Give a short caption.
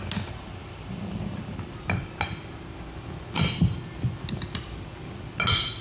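Short metal tire iron clinking and scraping against a wheel rim while an ATV tire's bead is levered over it by hand. A dozen or so irregular sharp metallic clinks, each with a short ring.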